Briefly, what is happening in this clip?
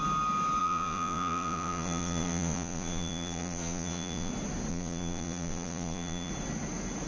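Moscow Metro train running on its rails with a steady rumble.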